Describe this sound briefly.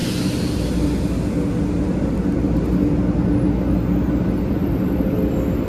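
A 500 series shinkansen pulling slowly into the platform, a steady running rumble with a faint held tone.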